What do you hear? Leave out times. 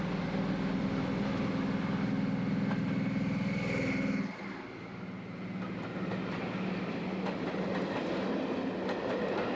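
Diesel locomotive approaching, its engine note growing steadily louder.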